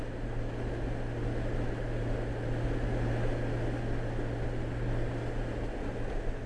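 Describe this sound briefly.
Honda GL1800 Gold Wing's flat-six engine running steadily at cruising speed under a rush of wind noise.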